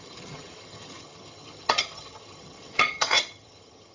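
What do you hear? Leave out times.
Slotted metal spatula scraping and clacking against a plate as diced potatoes and carrots are pushed into a frying pan.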